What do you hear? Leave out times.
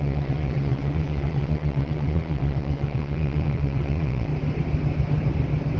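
Steady low drone of a ship's engines with rushing wind and sea noise, heard on board.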